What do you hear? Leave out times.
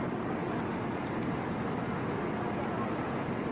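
Steady city-street ambience: traffic noise from the vehicles in the street, mixed with the indistinct voices of people walking by.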